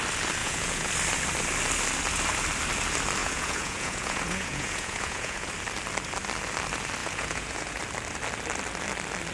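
Steady rain falling on wet pavement, an even hiss sprinkled with fine drop ticks.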